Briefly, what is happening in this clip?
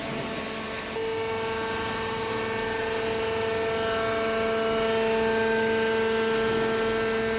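Horizontal cardboard baler running.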